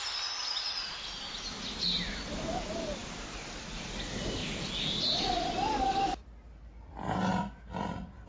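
A lynx gives two wavering, whining calls, the second one longer, over background bird chirps. After a sudden cut, a spotted big cat gives three short, low calls about half a second apart.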